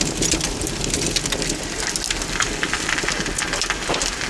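Wood fire crackling and popping in a brick wood-fired oven: a stream of irregular sharp snaps over a soft hiss of burning logs.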